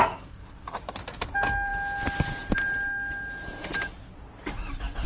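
2008 Toyota Camry being started: a few clicks, the starter cranking with a steady whine for about two and a half seconds, then the engine catching and starting up near the end. The crank-no-start is cured now that the replacement engine computer is synced to the car.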